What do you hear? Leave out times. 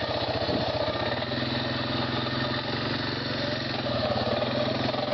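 ATV engine running under load while towing, its pitch rising and falling with the throttle.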